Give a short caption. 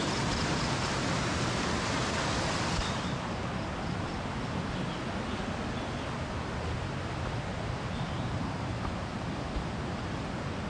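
River water flowing, a steady rushing noise.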